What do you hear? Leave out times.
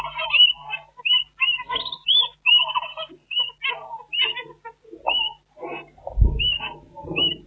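Zebra finches calling: a quick run of short, repeated chirps with softer chatter between them.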